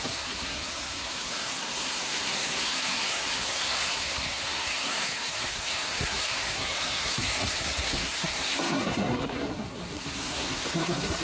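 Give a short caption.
Heavy rain making a steady, even hiss.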